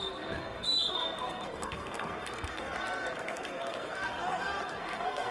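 A referee's whistle sounds once about half a second in, a short shrill blast that starts the wrestling again, over the steady chatter of the crowd in the hall.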